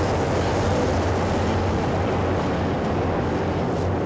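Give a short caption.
Steady, loud rumble of passing vehicles, with a strong low hum under a constant hiss.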